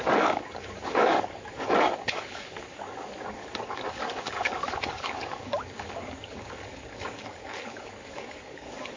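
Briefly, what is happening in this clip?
Peanuts in their shells being swished and scrubbed by hand in a plastic basket in a shallow stream.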